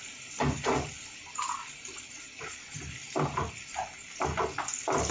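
Wooden spatula knocking and scraping in a nonstick frying pan as sliced onions are stirred, with short irregular strokes from about three seconds in, over a faint sizzle of onions sautéing on low heat. Two sharp knocks about half a second in.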